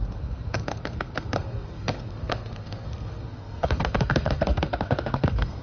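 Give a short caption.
Cellophane wrap on a perfume box crinkling and crackling under the fingers: a few scattered crackles.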